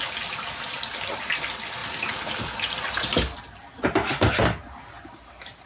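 Kitchen tap running in a steady stream and shut off abruptly about three and a half seconds in, followed by a few quick knocks and clatters.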